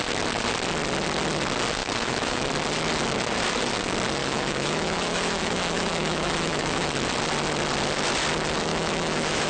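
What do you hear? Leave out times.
ETFD2 multicopter's electric motors and propellers running in flight, a steady drone whose pitch drifts up and down with throttle, under a heavy steady hiss from the analog FPV downlink.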